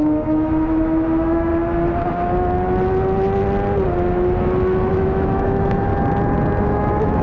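Inline-four sport bike engine under steady acceleration, its note rising slowly, with a brief dip a little past the middle before it climbs again. A rushing noise of wind and road runs underneath.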